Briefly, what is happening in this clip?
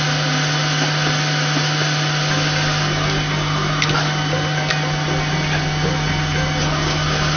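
Hot air rework station blowing hot air onto a laptop's graphics chip to reflow its solder: a steady hum under an even rush of air, with a few sharp ticks.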